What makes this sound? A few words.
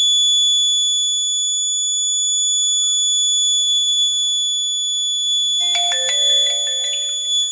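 buzzer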